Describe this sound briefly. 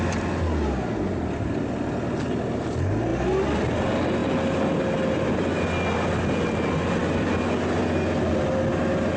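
2016 Bobcat T650 tracked skid steer loader's diesel engine running under load while the machine drives and lifts its boom, with a wavering whine over the steady engine note for much of the time.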